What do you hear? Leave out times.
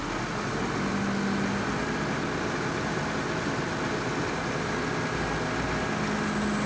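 Truck-mounted boom crane's engine running steadily.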